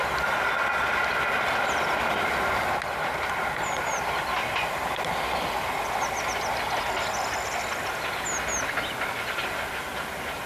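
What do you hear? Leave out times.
Passenger coaches behind a Pt47 steam locomotive rolling away over the rails, wheels clicking over rail joints, the rumble fading steadily as the train recedes.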